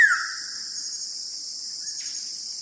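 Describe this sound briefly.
Wilson's bird-of-paradise calling.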